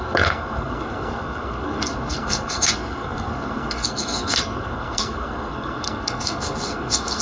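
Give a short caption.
Metal parts of a Tokyo Marui SAA .45 Artillery replica revolver clicking as it is handled and worked.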